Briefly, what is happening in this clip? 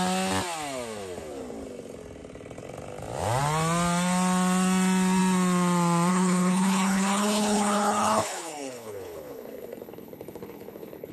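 Two-stroke chainsaw bucking dry elm logs: three long cuts at full throttle, each ending with the engine winding down to idle. Short blips of throttle come between the cuts.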